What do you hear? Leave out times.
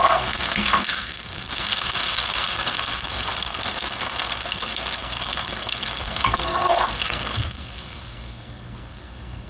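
Eggs frying in hot oil in a nonstick pan, a steady sizzle dense with sharp crackles and pops.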